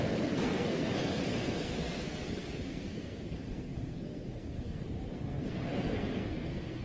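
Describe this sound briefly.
Ocean surf: waves breaking and washing in.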